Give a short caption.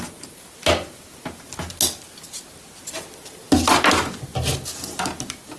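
Handling noise from a plastic webcam and its coiled USB cable: scattered light clicks, rustles and knocks.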